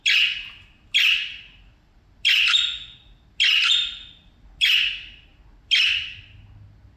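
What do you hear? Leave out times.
Pet budgerigars (budgies) calling.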